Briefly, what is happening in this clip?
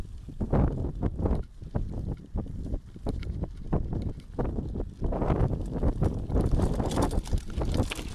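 Mountain bike running fast down a bumpy dirt trail: a continuous rumble of knobby tyres on the ground with constant irregular knocks and rattles from the bike frame and parts over bumps, and wind buffeting the microphone.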